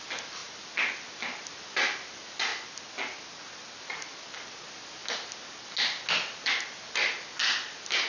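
A toddler's footsteps on a hard floor: a run of light taps, about two a second, that pause for a moment in the middle and then resume.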